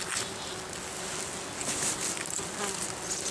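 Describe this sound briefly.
Bees buzzing around the elk carcass in a steady low drone, with scattered short clicks and rustles from the knife and hands working the meat.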